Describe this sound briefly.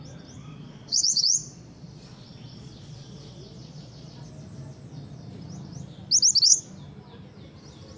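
Minivet (mantenan) calling.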